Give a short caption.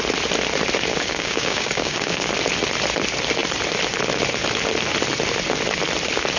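Steady rain, a dense patter of many individual drops at an even level.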